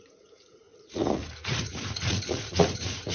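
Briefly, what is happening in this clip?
Stone roller grinding spices into a paste on a grooved stone slab (sil-batta): rapid gritty scraping and rolling strokes of stone on stone. The grinding comes in three bouts, broken by two short pauses.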